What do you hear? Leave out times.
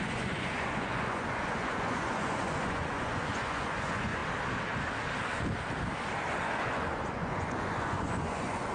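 Road traffic on a wide multi-lane street, a steady wash of passing cars.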